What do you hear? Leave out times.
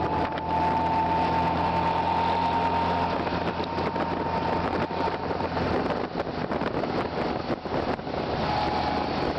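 Mototaxi's small engine running under way in traffic, heard from inside the cab.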